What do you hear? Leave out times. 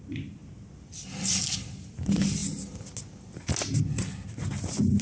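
Handling noise.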